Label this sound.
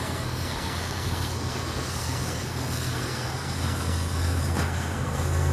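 wind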